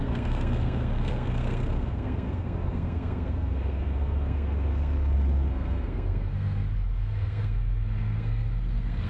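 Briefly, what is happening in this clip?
Tracked armoured vehicle engine running.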